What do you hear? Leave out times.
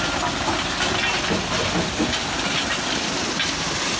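Stone crushing plant running: the crusher and conveyors make a loud, steady mechanical din, dense with the knocking and clatter of rock.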